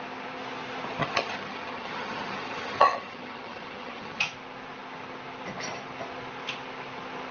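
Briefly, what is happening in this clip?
Kitchen clatter.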